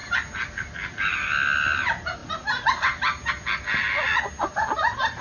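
Cat making a rapid string of short chirping calls, several a second, some sliding upward, with one longer call held for about a second around a second in.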